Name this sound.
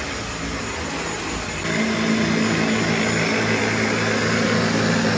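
motor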